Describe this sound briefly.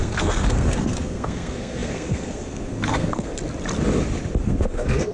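Shallow river water splashing and sloshing around hands and a steelhead held in the current, with many small sharp splashes and a low rumble on the microphone.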